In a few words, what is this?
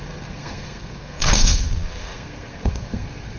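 brad nailer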